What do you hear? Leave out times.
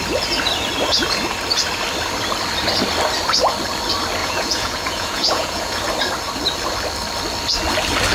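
River water trickling and lapping.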